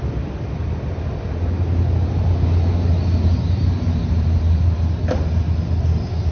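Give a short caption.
Double-deck electric suburban train running past a platform.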